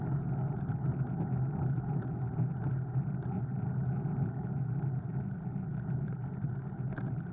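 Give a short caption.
Steady rumbling riding noise of a fat bike in motion, picked up by a camera carried on the bike or rider.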